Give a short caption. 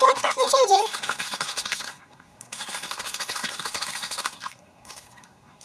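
Water sloshing inside a capped plastic baby bottle as it is shaken, in several bouts with short pauses between them.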